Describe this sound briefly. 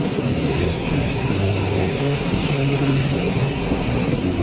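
Several go-kart engines running together at close range, their pitches wavering and overlapping as they idle and rev.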